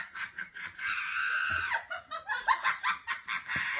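A person laughing hard in quick repeated bursts, with a longer high held stretch about a second in.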